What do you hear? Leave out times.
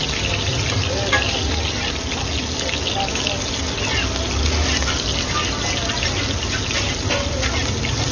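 Hot oil sizzling and crackling steadily in a pan as battered mussels fry crisp for hoi tod.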